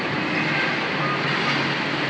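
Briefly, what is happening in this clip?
Demolition excavators with grapple jaws working: a steady machine din with clanking and scraping of concrete and steel debris as it is picked up and loaded into a dump truck.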